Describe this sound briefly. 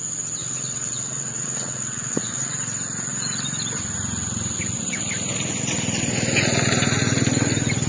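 Steady high-pitched drone of insects.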